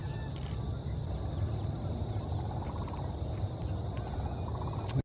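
Outdoor ambience of birds chirping and calling over a steady low rumble and a constant high-pitched hum, with a short, rapid rattling trill twice in the second half. A brief sharp crackle near the end, then the sound cuts out.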